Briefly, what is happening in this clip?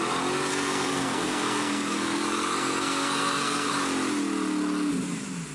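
Lifted Chevrolet Silverado Z71 pickup's engine held at high revs as it spins its wheels through mud.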